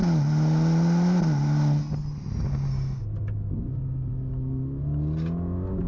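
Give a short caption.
Ferrari Roma's twin-turbo V8 under hard acceleration: the revs climb steeply and drop at each quick upshift.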